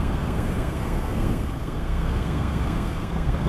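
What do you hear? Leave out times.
Motorcycle engine running steadily at road speed, holding an even note, with wind rushing past the microphone.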